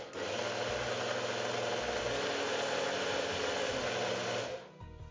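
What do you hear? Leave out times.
Electric kitchen mixer-grinder blending a mango, curd and milk drink.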